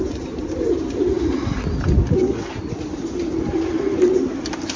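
Domestic pigeon cooing over and over, a run of low coos that rise and fall in pitch.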